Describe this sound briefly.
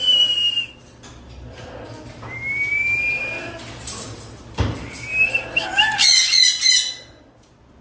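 White cockatoo calling: a series of separate squawks and whistled calls, some gliding upward in pitch.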